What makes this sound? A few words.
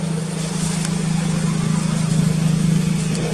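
engine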